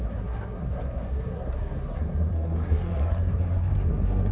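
Bus engine and road noise heard from inside the cabin: a steady low rumble that grows louder about halfway through as the bus pulls harder, with a few light rattles.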